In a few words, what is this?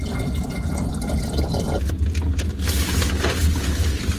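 pouring water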